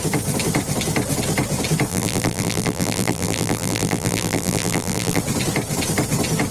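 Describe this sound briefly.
Steam launch's steam engine running steadily, a fast even mechanical beat with the hiss of steam.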